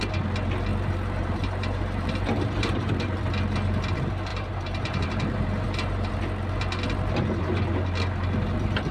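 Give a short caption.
Mini excavator's diesel engine running steadily, heard close up from the operator's seat, its note shifting as the hydraulics move the boom and bucket.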